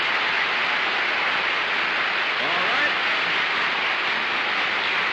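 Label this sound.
audience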